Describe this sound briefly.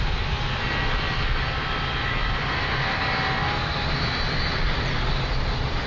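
Boeing 737-800 airliner's CFM56-7B turbofan engines running at low taxi power as the jet turns around on the runway: a steady rumble with a faint high whine.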